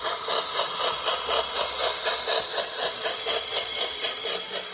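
LGB garden-railway model steam tank locomotive (99 4652) running past close by with its freight wagons. It makes an even rhythmic beat of about four a second over a low running hum.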